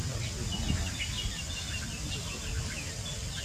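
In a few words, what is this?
bird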